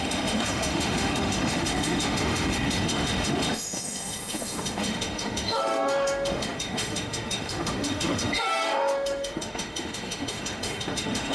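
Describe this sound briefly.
Fillmore & Western passenger train rolling through a grade crossing, its cars' wheels clattering over the rails while the crossing bell keeps ringing.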